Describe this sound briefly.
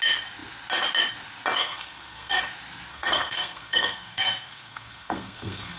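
Ginger, green chillies and curry leaves frying in sesame oil in a stainless steel kadai, sizzling lightly while a metal spoon stirs them, clinking and scraping against the steel.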